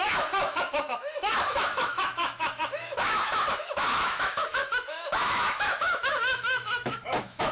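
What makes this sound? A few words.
laughter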